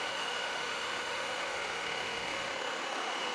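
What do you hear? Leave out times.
Yuri JS70L 710 W electric jigsaw running steadily under load as it cuts a thick wooden plank at a 45-degree bevel: a continuous motor whine over the reciprocating blade's sawing.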